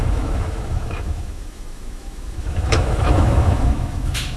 Sound effects > Objects / House appliances
Rolling Drawer 08
drawer, open